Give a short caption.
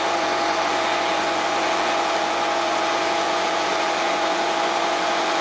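Diamond Katana DV-20's Rotax 912 engine and propeller running steadily at high power during the take-off roll and lift-off of a touch-and-go, heard inside the small cabin with the rush of airflow.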